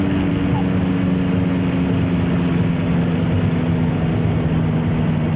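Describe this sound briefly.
Engine and propeller drone of a small propeller aircraft heard from inside the cabin.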